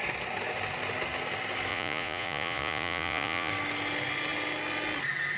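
Borosil electric mini chopper running steadily, its motor whining as the blade minces garlic and spring onion in the plastic bowl; the sound changes slightly about five seconds in.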